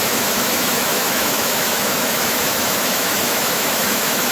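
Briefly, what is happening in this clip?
Small waterfall cascading over rocks into a pool.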